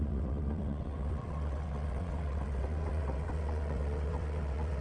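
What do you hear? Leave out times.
Heavy diesel earthmoving machinery running steadily: a deep, continuous engine drone.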